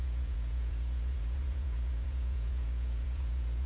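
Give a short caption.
Steady low mains hum with a faint hiss, unchanging throughout.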